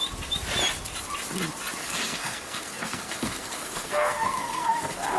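Young puppies whimpering and whining in short high calls, one after another, with a longer wavering whine about two-thirds of the way through.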